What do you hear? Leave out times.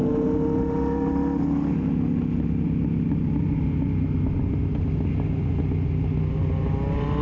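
Sport motorcycle with an aftermarket exhaust running at road speed through curves.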